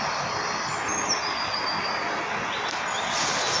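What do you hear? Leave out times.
Songbirds singing over a steady outdoor background hiss: thin, high whistled phrases early on.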